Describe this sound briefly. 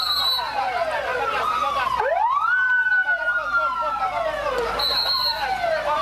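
Several vehicle sirens wailing over one another, each tone sweeping up quickly and falling slowly, with short high chirps now and then.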